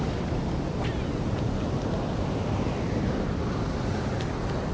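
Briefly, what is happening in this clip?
Rough sea: waves and surf washing around a small kayak, with wind buffeting the microphone in a steady rush.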